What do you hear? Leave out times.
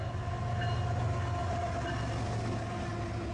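Several GE diesel-electric freight locomotives approaching and passing close by, their low engine drone growing steadily louder.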